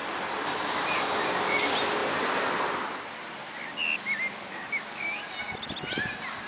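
Small birds chirping, with a broad rushing noise that swells and then fades about two and a half seconds in, and a few low thumps near the end.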